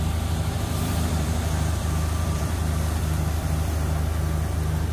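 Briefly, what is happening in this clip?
Wheat thresher running steadily while being fed: a loud continuous machine drone with a strong low hum and a regular pulsing beat.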